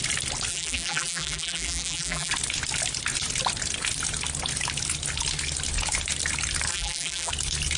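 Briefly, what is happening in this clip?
Heavy rain falling steadily, a dense, irregular spatter of individual drops hitting close by.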